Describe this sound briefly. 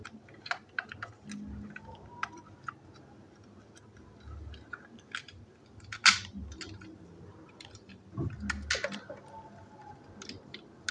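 Small plastic toy train engine being handled and worked on by hand: scattered light clicks and taps of plastic parts, with soft bumps on the tabletop.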